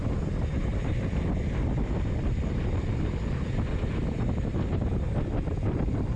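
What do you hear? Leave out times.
Steady rush of wind buffeting a camera microphone while riding a mountain bike.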